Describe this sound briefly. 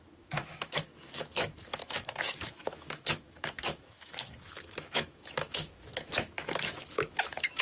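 Hands pressing and squeezing a tray of glossy slime, making a fast, irregular run of sharp sticky pops and clicks.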